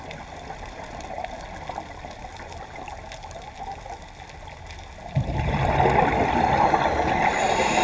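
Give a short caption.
Scuba regulator heard underwater.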